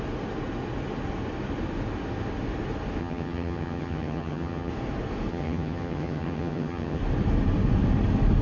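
Steady engine and road noise of a pickup truck heard from inside the cab while driving, getting louder about six and a half seconds in.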